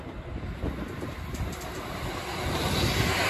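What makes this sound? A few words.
electric train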